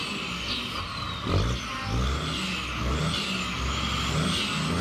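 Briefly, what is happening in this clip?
Large truck engines running steadily.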